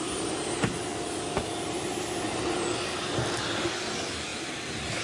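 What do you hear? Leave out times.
Bosch Athlet cordless vacuum cleaner running on a laminate floor, a steady motor hum and airflow hiss.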